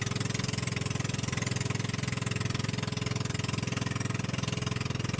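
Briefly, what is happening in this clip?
Small motor of a wooden outrigger fishing boat running steadily at cruising speed, with the hiss of water rushing past the hull.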